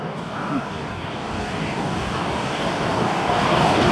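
A car on the road approaching, its tyre and engine noise growing steadily louder.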